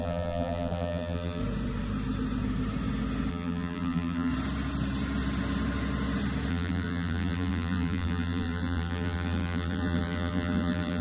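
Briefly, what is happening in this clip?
Seppi RC 50 remote-controlled tracked mulcher's engine running steadily, cutting in suddenly after a moment of silence.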